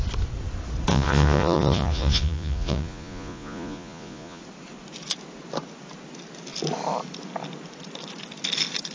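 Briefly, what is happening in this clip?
Handling noises of a freshly caught perch being held and unhooked by hand: rustling and small clicks.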